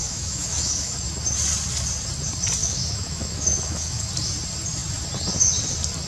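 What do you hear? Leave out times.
Forest ambience: insects keep up a steady high-pitched drone, with many short high chirps and a few quick falling calls over a low rumble.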